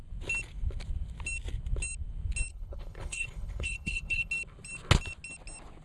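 Handheld metal-detecting pinpointer beeping in short, high, same-pitched tones, irregular and at times in quick runs of several, as it is worked around a dig hole. A sharp knock a little over four and a half seconds in is the loudest sound, with a low rumble underneath throughout.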